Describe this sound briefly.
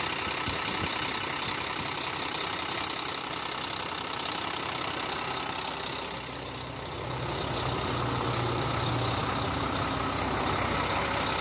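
Volvo semi truck's diesel engine idling steadily, heard up close with the hood open.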